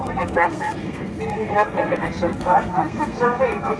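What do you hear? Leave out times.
Voices talking over the steady noise of an airliner cabin as the plane moves along the airfield after landing.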